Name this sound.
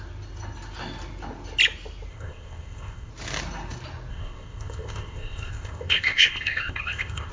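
budgie chick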